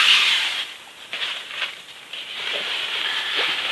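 Nylon tent fabric and its stuff sack rustling as they are handled and pulled open. The rustle is loudest at the start, dips for about a second with a few short scratches, then builds again near the end.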